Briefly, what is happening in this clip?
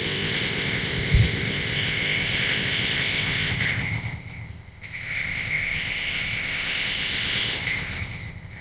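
Battery-powered Revell Roxter toy RC helicopter's electric motors and rotors running with a steady high whir and a wavering whine as the throttle shifts.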